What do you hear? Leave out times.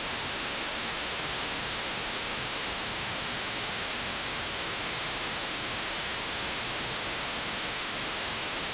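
White noise test signal: a steady, loud hiss containing all frequencies at the same level.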